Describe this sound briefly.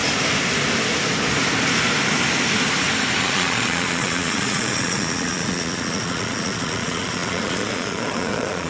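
C-130 Hercules turboprop transport aircraft taxiing past with their four propeller engines running, a steady engine-and-propeller drone.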